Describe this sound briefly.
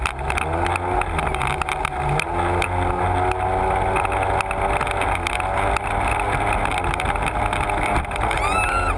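Sea-Doo personal watercraft engine running at speed, with rushing water and spray against the hull close to the camera.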